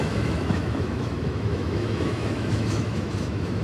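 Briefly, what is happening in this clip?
Double-stack intermodal freight train's well cars rolling past close by: a steady rumble of steel wheels on rail.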